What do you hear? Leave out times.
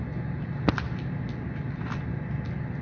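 Cats eating from tin cans on concrete: scattered small clicks and crunches of chewing and of the cans being nudged.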